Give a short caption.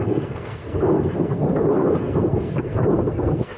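Wind buffeting the microphone, a rumbling rush that rises and falls in gusts.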